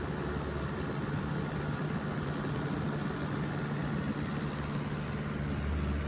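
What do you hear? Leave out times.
De Havilland Tiger Moth's Gipsy Major four-cylinder inverted engine and propeller running steadily at high power, heard from the open cockpit with wind rushing over the microphone, during the takeoff run and climb-out.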